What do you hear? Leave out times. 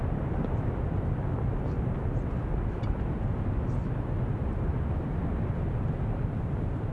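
Explosive-triggered powder snow avalanche running down a mountainside: a steady deep rumble.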